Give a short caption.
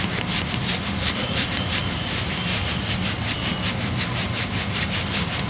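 Domestic cat purring steadily, a fast, even rasp, as its face is rubbed by hand.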